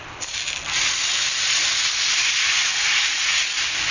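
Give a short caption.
Dosa batter sizzling on a hot tawa as it is poured on and spread in circles with a ladle.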